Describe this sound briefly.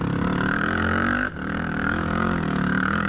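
Sport quad (ATV) engine revving hard and easing off again and again while riding through sand, its pitch climbing and dropping with the throttle.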